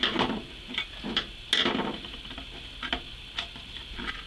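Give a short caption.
An SSD being shifted about inside a heavy-gauge metal 3.5-to-2.5-inch drive bracket to line up its screw holes: irregular light metallic clicks and scrapes.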